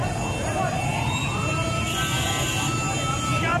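A siren winding up in pitch over about a second, then holding one steady high tone until just before the end, over street traffic noise and voices.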